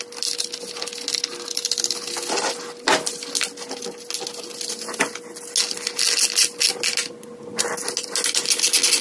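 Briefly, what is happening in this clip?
Hands working at an engine's ignition coils and wiring connectors: scattered plastic clicks and knocks.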